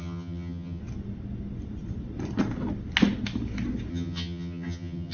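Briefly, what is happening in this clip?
Scattered light clicks and taps of a handbag's small metal lock and zip hardware being handled, over a low steady room hum.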